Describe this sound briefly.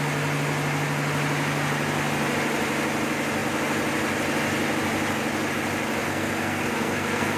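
Ship's marine diesel engines running steadily in a landing craft's engine room, started to hold the anchored vessel against strong wind and current.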